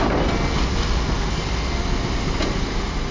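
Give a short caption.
Volvo tracked excavator's diesel engine running steadily while its arm pulls down brick walls, with rubble and masonry crashing down several times and a few sharp cracks.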